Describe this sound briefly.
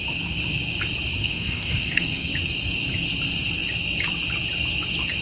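A steady chorus of night insects trilling at two high pitches, over faint splashing and dripping from a small solar fountain.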